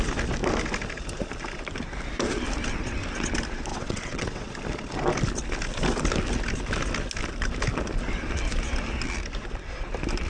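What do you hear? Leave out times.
Electric enduro mountain bike riding down a rough trail: tyres crunching over rocks and dirt, with frequent knocks and rattles as the bike jolts, over a steady low rumble.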